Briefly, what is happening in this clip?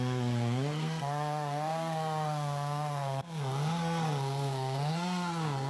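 Petrol two-stroke chainsaw cutting through a coconut palm trunk at high revs, its engine note wavering up and down as the chain bites into the wood.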